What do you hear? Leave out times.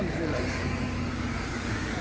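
A steady low hum of a motor vehicle engine running.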